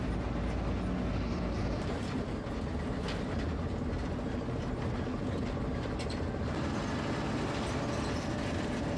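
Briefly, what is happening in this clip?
MSRTC state-transport bus driving, its diesel engine running steadily with road and body rattle noise, heard from inside the cab beside the engine cowling.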